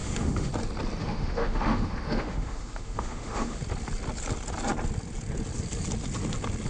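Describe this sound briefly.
Mountain bike riding fast down a rocky dirt singletrack. The tyres rumble and crunch over dirt and stones, with frequent sharp rattles and knocks from the bike as it takes the bumps.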